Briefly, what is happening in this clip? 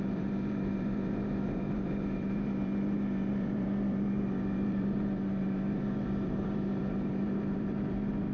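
Outboard motor of a Crestliner 1650 Fish Hawk running at a steady throttle, its engine tone holding one constant pitch.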